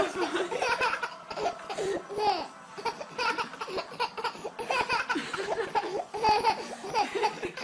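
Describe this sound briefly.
A baby laughing hard in short repeated peals.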